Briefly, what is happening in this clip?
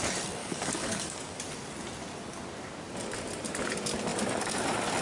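Downhill mountain bike rattling and clattering over a rough dirt trail.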